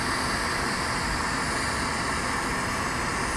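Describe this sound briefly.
Oxygen-fuel lampworking bench torch burning with a steady hiss while glass rods are melted in its flame.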